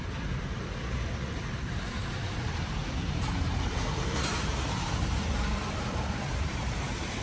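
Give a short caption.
Steady low rumble of passing street traffic.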